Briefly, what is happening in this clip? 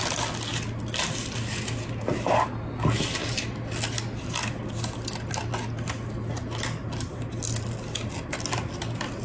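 A clear plastic bag crinkling as it is opened.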